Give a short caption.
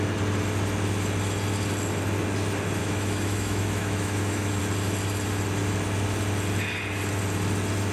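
Vibratory bowl feeder running: a steady hum with metal springs rattling continuously as the vibration walks them around and up the bowl's spiral track.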